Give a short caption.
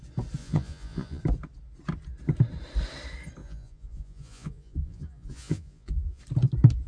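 Close handling noise of hands working plastic push-fit water pipe fittings on a 12-volt water pump head: irregular clicks, knocks and low thumps, with a couple of brief rustles.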